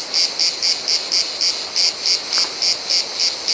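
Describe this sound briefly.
A steady chorus of insects trilling high-pitched in a fast, even pulsing rhythm, with a few faint clicks over it.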